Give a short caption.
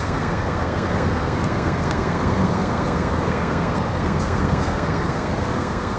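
Steady low engine rumble from distant motor traffic, mixed with wind noise, with a few faint clicks from handling close to the microphone.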